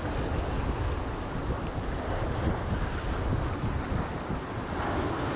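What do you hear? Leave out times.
Ocean surf breaking and washing over a rock ledge, with wind buffeting the microphone.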